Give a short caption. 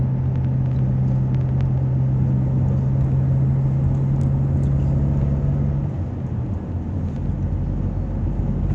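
Car engine and road noise heard from inside the cabin while driving at a steady pace.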